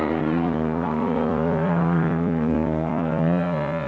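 Live rock band holding one loud, sustained chord that drones steadily with no beat.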